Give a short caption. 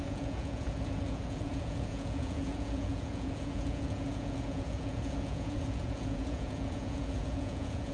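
Steady hum of rooftop HVAC machinery running, with a constant low drone that does not change.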